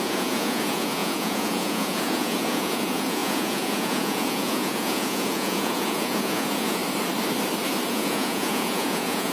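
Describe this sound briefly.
Heavy water gushing steadily from the pump house's large outlet pipes and crashing into the canal.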